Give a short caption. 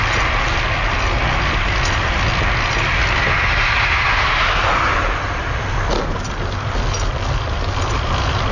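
Road traffic.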